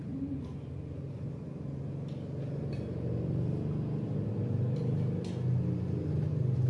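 A motor engine running steadily and growing louder, with a few light clinks of spoons on plates.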